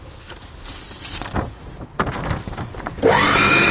Köln - office, shredder
shreddering of accidentally printed computer security related paper copies.